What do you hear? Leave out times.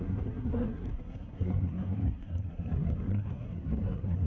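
Steady engine drone and road noise heard inside a moving bus, with a low engine hum under it.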